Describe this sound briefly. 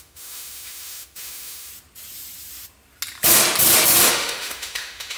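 Aerosol spray paint can sprayed in many short hissing bursts.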